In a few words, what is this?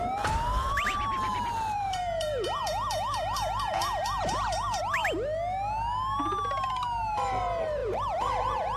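siren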